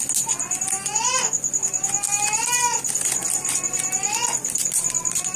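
Kitten mewing over and over: about four rising, high-pitched mews, roughly one every second and a half. A few faint clicks of the foil chocolate wrapper being handled.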